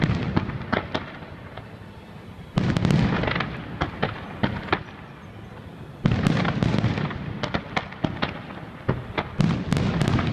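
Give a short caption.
Aerial fireworks display.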